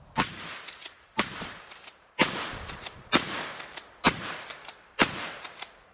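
A shotgun fired six times, about one shot a second, each shot trailing off over about half a second, with lighter clicks between some of the shots.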